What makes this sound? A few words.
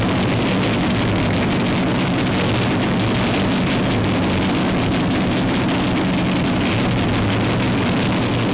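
boat engine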